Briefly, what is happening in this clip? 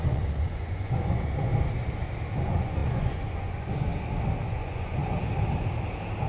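A train passing close by: a loud low rumble with a faint whine that rises slightly in pitch.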